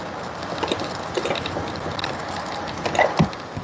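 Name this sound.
clicks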